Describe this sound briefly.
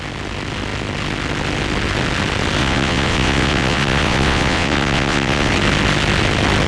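Faulty recording audio.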